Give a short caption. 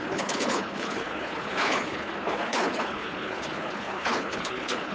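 A steady motor drone runs throughout, with scattered sharp metallic clanks and clicks over it.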